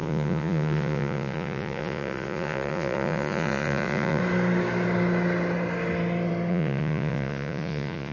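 Steady engine drone from a motorized watercraft on the water, its pitch shifting slightly a couple of times and dropping a little about six and a half seconds in.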